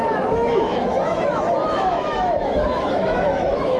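A crowd of spectators at a boxing bout shouting and calling out, many voices overlapping at a steady level.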